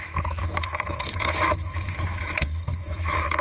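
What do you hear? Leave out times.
Wind buffeting the microphone of a camera mounted low on a small sailing catamaran's hull, with water rushing along the hull and frequent knocks and splashes as it sails.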